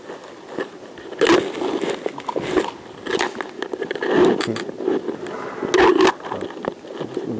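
Irregular loud knocks, rattles and scrapes, the loudest about a second in and again around five and a half seconds in.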